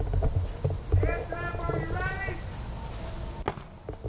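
Distant voices talking or calling over a low rumble, with one sharp click about three and a half seconds in.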